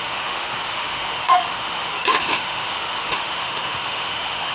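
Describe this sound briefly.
A spoon clinking against a plate a few times.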